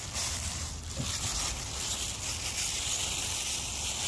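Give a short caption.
Steady rustling hiss with a low rumble and soft irregular ticks, from walking across grass with a phone in hand.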